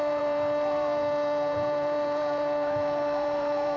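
A radio football commentator's long, held goal cry: a single loud, high-pitched, shouted 'gooool' sustained at one steady pitch without a breath.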